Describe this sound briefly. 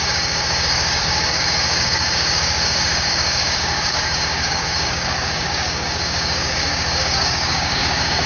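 Sawmill band saw running steadily while its blade cuts through a mahogany log, with a constant low machine hum under the sawing noise and a few faint knocks.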